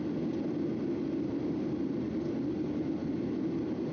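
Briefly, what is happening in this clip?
Steady cabin drone of a Boeing 737-800 climbing out, its CFM56-7B jet engines and rushing airflow heard from a window seat inside the passenger cabin, a constant low hum with no change in level.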